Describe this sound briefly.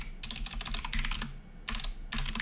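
Typing on a computer keyboard.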